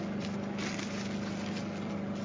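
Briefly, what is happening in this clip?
Street-food stall noise: a steady low hum under an irregular crackling hiss.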